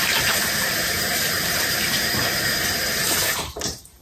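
Bathroom sink tap running steadily, shut off near the end.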